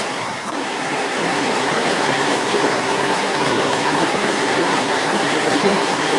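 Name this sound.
creek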